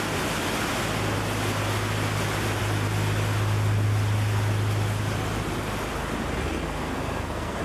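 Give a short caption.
Canal tour boat underway.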